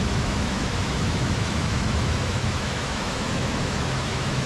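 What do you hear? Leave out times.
Cave waterfalls pouring and splashing onto a waterproof action camera riding an inner tube down a lazy river: a loud, steady rush of water.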